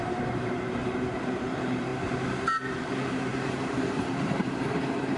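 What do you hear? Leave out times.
Heritage train of varnished teak Metropolitan Railway carriages running through a station: a steady low hum with the wheels clicking over the rail joints.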